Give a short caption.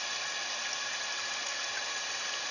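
A new plastic float-and-rod ballcock fill valve refilling a toilet tank after a flush: water rushing steadily into the tank, with a faint steady whistle from the valve.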